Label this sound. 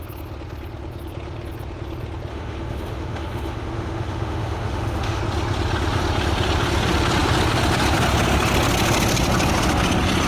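steam train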